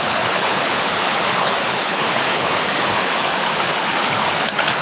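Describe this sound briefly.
Rushing stream tumbling over rocks, a steady, even rush of water. A few faint clicks from camp stove gear being handled.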